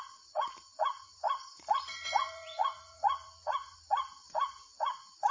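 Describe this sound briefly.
White-breasted waterhen call played over a horn loudspeaker as a trapping lure.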